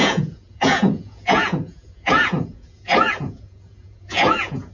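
A person coughing repeatedly: six short, sharp coughs about a second apart.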